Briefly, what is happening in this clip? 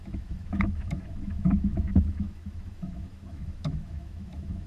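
Water and wind noise around a fishing kayak on open sea, heard close on the kayak's mounted camera: scattered knocks and clicks of gear against the hull.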